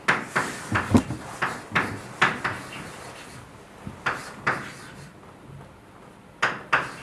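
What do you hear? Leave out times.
Writing on a lecture board: runs of short taps and scraping strokes.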